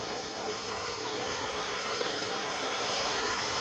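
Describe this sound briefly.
Twin turbofan engines of an Airbus A321neo running at low taxi power as the airliner rolls slowly, a steady rushing jet drone with a thin, even whine.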